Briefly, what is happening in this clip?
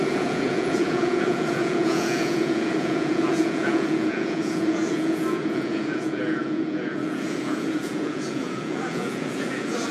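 Inside a WMATA Kawasaki 7000-series Metro railcar running through a tunnel: the steady rumble of wheels on rail.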